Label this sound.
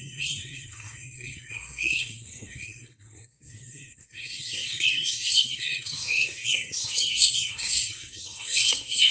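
birds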